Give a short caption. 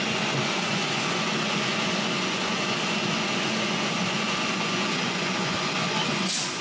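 Tow truck's reversing alarm beeping steadily.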